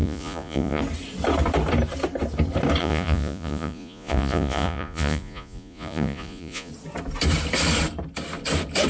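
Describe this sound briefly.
Irregular clicks, knocks and rattles of a refrigerator's plastic evaporator fan cover being handled and pressed into place.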